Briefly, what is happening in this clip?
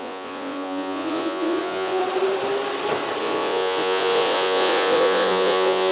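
Keihan electric commuter train pulling away from a station.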